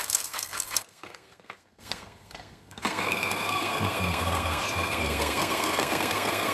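Coffee beans rattling as they pour from a paper bag into a grinder's hopper for about a second. About two and a half seconds in, an electric coffee grinder starts and runs steadily with a whine, grinding the beans.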